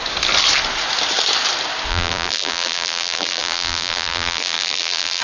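Plastic shrink-wrap being peeled and torn off a cardboard retail box: faint, irregular crinkling and tearing, with a few sharper crackles in the middle.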